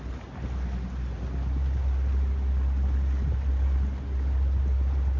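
Steady low wind rumble on the microphone, with water washing and splashing around boat hulls.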